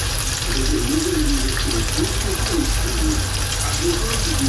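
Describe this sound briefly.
Batter-coated squid (calamari) pieces deep-frying in hot oil, a steady crackling sizzle.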